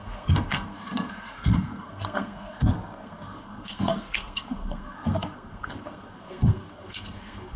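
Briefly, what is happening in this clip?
Garden plants being cut by hand.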